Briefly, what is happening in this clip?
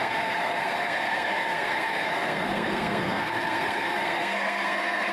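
X3 milling machine running steadily, its home-made 0.6 module involute gear cutter cutting teeth into a mild steel gear blank: a steady mechanical hum with a whine.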